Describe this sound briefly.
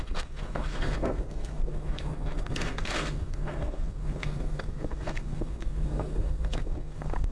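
Close-miked chewing and wet mouth clicks from eating soft chocolate mille crêpe cake, over a steady low hum.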